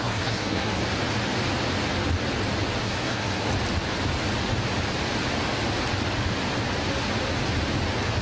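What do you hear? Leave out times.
Niagara Falls: a steady, deep rush of falling water.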